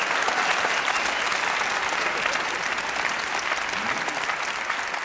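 Theatre audience applauding, the clapping slowly dying down.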